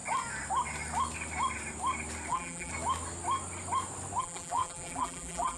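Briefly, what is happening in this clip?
White-breasted waterhen (ruwak-ruwak) call played as a bird-trapping lure.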